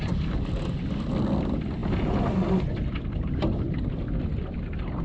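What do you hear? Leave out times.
Water running along the hull of a small sailing dinghy under way, with wind noise on the microphone, steady throughout.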